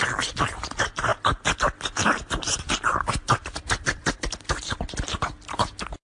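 A cat's tongue licking an ice pop close to the microphone: rapid, wet licking clicks, several a second, stopping abruptly near the end.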